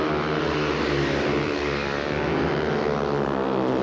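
Several speedway motorcycles racing together, their 500 cc single-cylinder methanol-burning engines running hard as one dense, steady engine note made of several pitches that drift slowly.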